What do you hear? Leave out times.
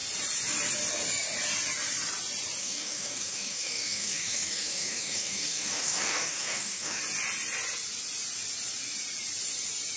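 Steady, high-pitched hiss of a CNC plasma cutting machine's torch cutting steel sheet.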